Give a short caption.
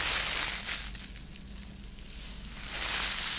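Close-up rustling strokes of an object rubbed against an ASMR microphone.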